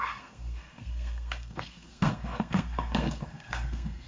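Plastic housing of a dismantled electric planer being handled and turned over on a workbench: scattered knocks and clicks, with a run of sharper knocks from about halfway through.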